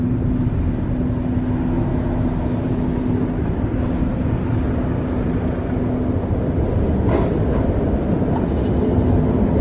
Rue Paul Eluard, Saint-Denis, France - Outside Theatre Gerard Philipe
This recording is one of a series of recording, mapping the changing soundscape around St Denis (Recorded with the on-board microphones of a Tascam DR-40).
25 May